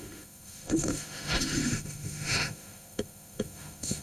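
Handling noise on a wooden surface: a sharp knock about a second in, then a second strike and some rustling and scraping, and two light taps near the end.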